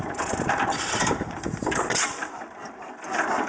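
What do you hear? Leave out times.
12 hp Domestic Type A antique stationary gas engine running, with its heavy flywheels turning, and irregular sharp clicks and firing beats over a steady mechanical noise.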